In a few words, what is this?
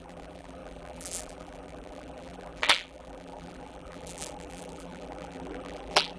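go stones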